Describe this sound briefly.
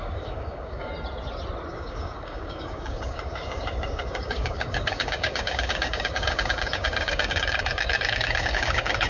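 White storks clattering their bills at their nests.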